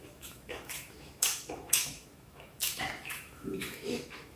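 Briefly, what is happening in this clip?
Close-up eating sounds.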